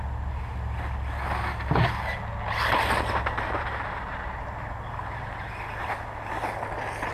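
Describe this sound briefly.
Radio-controlled dirt bike running around a dirt track.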